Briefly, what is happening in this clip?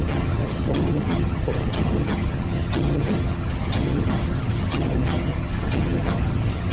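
Automatic wire-mesh welding machine running: a steady low hum under an even, rhythmic mechanical clatter as it advances and spot-welds the mesh.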